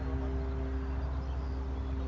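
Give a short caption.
A steady low rumble with a constant engine hum that holds one pitch, as from an idling engine.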